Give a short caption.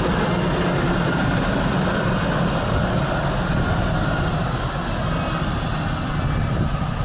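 New Holland CR9.80 combine harvester's diesel engine running steadily as the machine manoeuvres.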